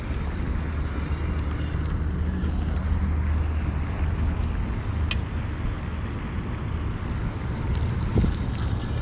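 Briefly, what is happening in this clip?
Low, uneven rumble of wind buffeting the microphone, with a few faint clicks from handling the fish and tackle.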